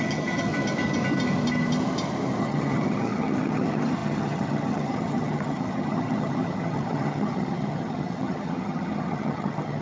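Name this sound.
crossing bell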